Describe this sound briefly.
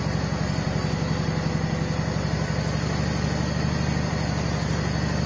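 1979 John Deere 317 garden tractor's Kohler twin-cylinder engine running steadily, loud and unchanging.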